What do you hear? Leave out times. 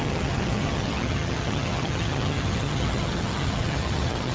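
Steady rushing of stream water flowing over rocks: an even hiss with no separate splashes or breaks.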